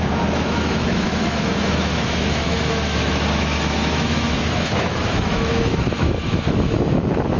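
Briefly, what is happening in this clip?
Volvo EC210B crawler excavator's six-cylinder diesel engine running steadily with a constant pitched hum as the machine digs mud.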